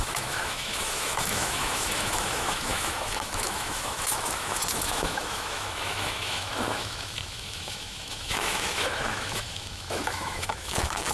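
Bicycle tyres crunching over packed snow, with scattered sharp clicks and knocks. It goes quieter for a couple of seconds past the middle and louder and busier near the end.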